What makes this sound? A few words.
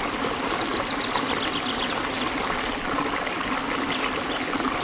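stream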